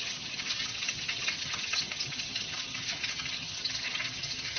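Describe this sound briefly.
Wet, freshly squeezed jute mallow (molokhia) leaves sizzling and crackling in hot ghee in a nonstick wok. The sound is a steady dense sizzle with many fine pops, as water left in the leaves spits in the fat.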